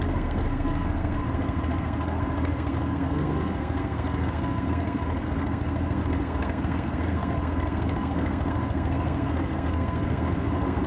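Diesel tractor engine running steadily and loud, with an even drone and no rise or fall in revs.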